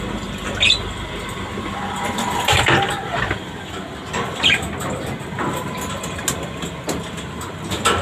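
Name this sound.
lovebird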